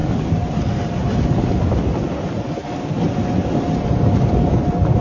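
Wind buffeting the microphone of a moving open golf cart, giving a steady low rumble, with a faint steady whine running underneath.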